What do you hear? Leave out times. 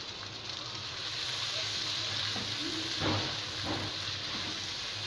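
Chopped onion, capsicum and carrot sizzling in hot oil in a wok, a steady hiss.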